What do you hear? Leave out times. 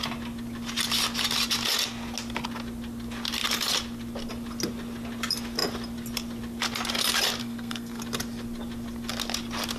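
Sterilization pouch rustling and crinkling, with light clicks of metal dental instruments, as the instruments are handled and packed. The sounds come in irregular bursts over a steady low machine hum.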